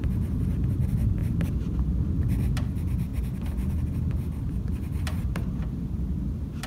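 Pencil writing on paper fixed to a board: faint scratching strokes, with a few light clicks as the letters go down.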